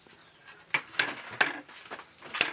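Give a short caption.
Cleaver blade knocking on a wooden chopping board as a root is cut.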